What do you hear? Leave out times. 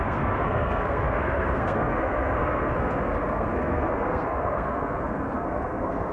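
Jet engines of a Boeing 787 Dreamliner landing.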